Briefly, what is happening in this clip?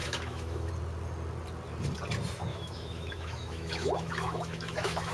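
Shallow paddling-pool water splashing and dripping as several dogs wade through it and dip their muzzles in.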